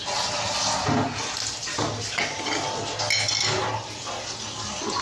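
Kitchen handling noises: a spoon scooping salt from a plastic tub and spice jars being picked up, with scattered light clicks and clinks and a quick cluster of clinks about three and a half seconds in.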